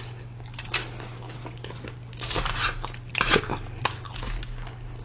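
Close-up chewing of a mouthful of sauce-covered fries, with wet mouth sounds and scattered short clicks over a steady low hum.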